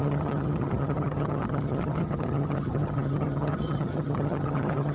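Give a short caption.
Wind rushing over the microphone of a camera on a moving motorcycle, over the steady running noise of the bike on tarmac, with a thin constant whine.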